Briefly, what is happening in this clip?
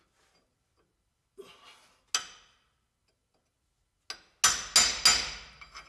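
Hammer striking a screwdriver held as a punch against the steel pinion nut and shaft, ringing metallic blows in three quick sets of three or four, with a few light taps before them. The blows etch an alignment mark on the differential's pinion nut and threads before the nut is removed.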